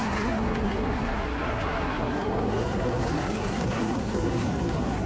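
Jet engine noise from Blue Angels F/A-18 Hornets flying past, a dense steady rush loud enough to overload the microphone. The high hiss eases just after the start and builds again near the end.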